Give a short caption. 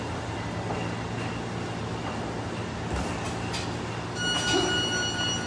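Boxing sparring in a gym: scattered thumps of gloves and footwork on the ring canvas over a steady low hum.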